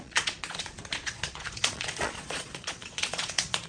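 Small package crinkling and rustling in the hands as a watch band is pulled out of it, with many quick irregular crackles.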